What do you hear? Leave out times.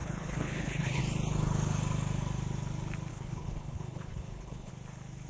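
A motor vehicle's engine passing by.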